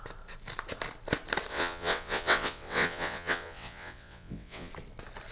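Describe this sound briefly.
A padded kraft-paper mailer crinkling as it is handled and opened: a dense run of quick, irregular crackles.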